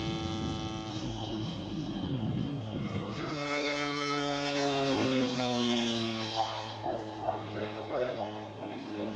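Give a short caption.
Single-propeller engine of a large radio-controlled warbird model aircraft. For the first part it runs hard and steady.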